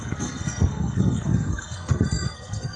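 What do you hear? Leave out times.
Many small bells on a grazing flock of sheep and goats tinkling continuously.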